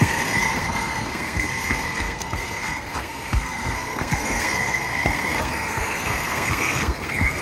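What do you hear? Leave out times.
Axial RR10 Bomber 2.0 1/10-scale RC rock racer running: a steady high whine from its brushless Fusion Pro motor, 17-tooth pinion and metal 68-tooth spur gear.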